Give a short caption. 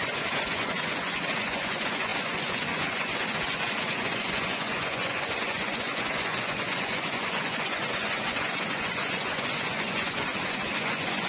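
Heavy tropical rain pouring steadily, a dense even hiss with no let-up.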